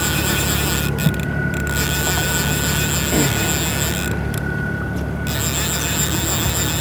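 Yamaha outboard motor running steadily at trolling speed, a constant low hum under an even wash of noise.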